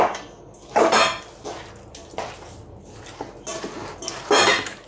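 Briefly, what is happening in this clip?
Stainless steel pan clanking and scraping against a kitchen utensil and the enamel bowl as a blended marinade is scraped out onto cut meat: irregular sharp clanks and scrapes.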